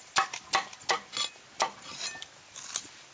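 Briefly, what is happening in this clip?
Chunks of cut vegetable dropping into an aluminium pot, knocking and clinking against the metal. There are a few loud clunks that ring briefly, with runs of quick, lighter clicks between them.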